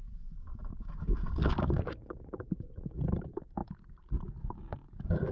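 A diver slipping over the side of a small boat into shallow water: a splash about one and a half seconds in, then gurgling and knocks heard underwater.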